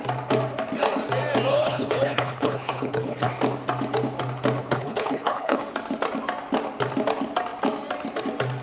Santiago de Cuba, ensayo de tambores